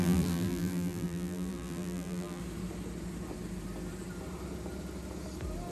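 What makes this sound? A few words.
vehicle engine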